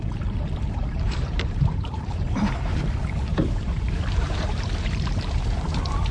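Water splashing and lapping around a small boat as a lively hooked mulloway (jewfish) is brought in, over a steady low rumble of water and wind, with a few short knocks against the boat.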